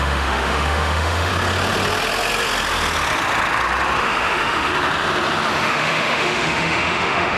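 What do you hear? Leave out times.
Close-range street traffic: motor-vehicle engines running, including a bus, over a steady rush of road noise.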